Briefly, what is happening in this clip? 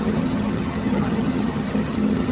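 Automatic welding machine for corrugated metal hose running while its torch arc-welds around the hose end.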